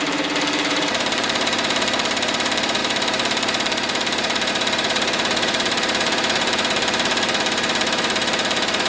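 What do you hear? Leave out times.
Metal lathe running with a four-jaw chuck spinning, the turning tool hogging material off the workpiece.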